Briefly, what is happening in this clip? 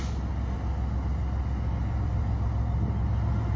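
BNSF freight train giving a loud, steady low rumble.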